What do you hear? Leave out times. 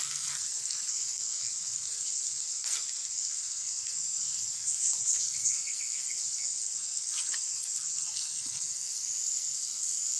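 Sliced rattan shoot sizzling in a small wok over a wood fire while it is stirred with a wooden spatula, with light taps and ticks from the spatula and fire.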